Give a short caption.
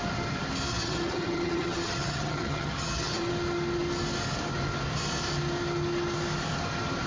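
Okamoto PSG-52DX surface grinder making a test cut.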